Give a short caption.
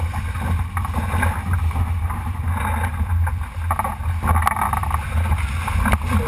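Solo sailing dinghy underway in strong wind: steady low wind rumble buffeting the GoPro microphone, with water rushing and splashing against the hull.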